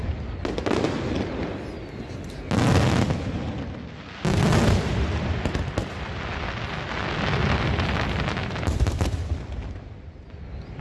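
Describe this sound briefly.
Aerial firework shells bursting in a string of booms and crackles.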